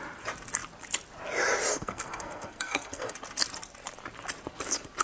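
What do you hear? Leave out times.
Close-miked eating sounds from a soft rice dish taken by spoon: wet chewing and smacking clicks throughout.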